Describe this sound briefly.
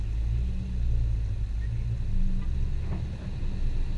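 Chevrolet Camaro's engine running at parking-lot speed, heard from a camera mounted outside on the car as a deep, uneven low sound.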